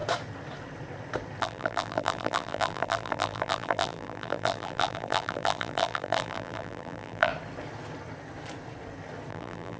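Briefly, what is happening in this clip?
Potato being sliced thin on a handheld mandoline.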